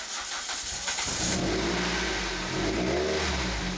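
Car engine cranked by the starter for about a second, turned over by a freshly fitted battery after sitting unused a long time, then catching and running. The revs rise and fall once about three seconds in before settling toward idle.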